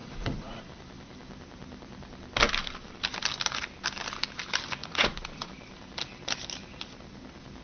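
Thin plastic of a card-sleeve packet crinkling and rustling in short irregular bursts as sleeves are handled and pulled out, beginning with a sharp rustle about two and a half seconds in and stopping about a second before the end.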